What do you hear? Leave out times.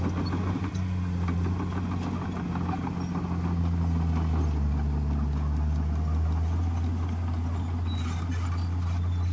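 Komatsu D51PX crawler bulldozer's diesel engine running steadily under work.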